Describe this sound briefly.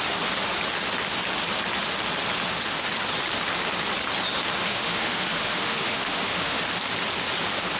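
Steady rainfall, an even patter of rain falling on a surface with no change or break.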